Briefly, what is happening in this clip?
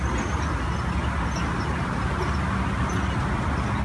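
Outdoor ambience: a steady low rumble with faint, scattered high chirps.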